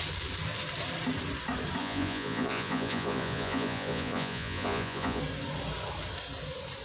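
Semolina sandwich frying on a nonstick tawa with a steady sizzle, browning on its second side, while a slotted spatula taps and scrapes against the pan several times.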